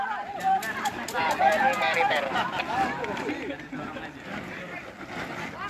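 Chatter of a group of people, many voices talking over one another, with a few light crackles in the first second or so.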